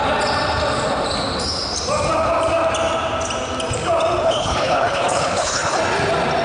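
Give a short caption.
A futsal ball being kicked and bouncing on a wooden indoor court, with voices calling out across an echoing sports hall.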